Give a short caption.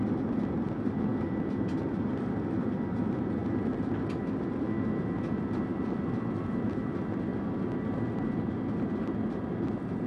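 Boeing 737-900's cabin noise while taxiing, heard from a window seat: its CFM56-7B turbofans run steadily with a thin whine over a dense rumble.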